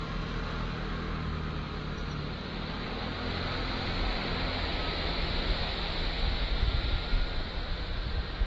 厚石群礁, Liuqiu Township - On the coast
Traffic Sound, On the coast, Sound of the waves, Birds singing
Pingtung County, Taiwan, 2 November, ~09:00